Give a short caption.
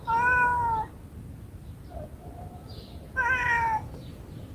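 Grey tabby cat meowing again and again, about eleven short calls, each rising and falling in pitch.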